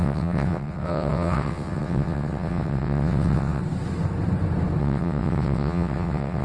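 Tow truck's engine running and road noise as it drives slowly, heard from inside the cab: a steady, low-pitched noise.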